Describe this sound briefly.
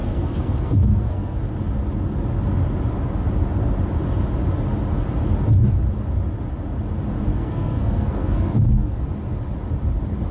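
Car road noise heard from inside the cabin at highway speed: a steady low rumble of tyres and engine.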